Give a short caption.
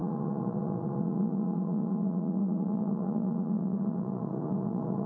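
A large symphonic gong, about 60 inches across, keeps up a sustained, shimmering wash of many overlapping tones, deepest and strongest in its low hum. No single strike stands out.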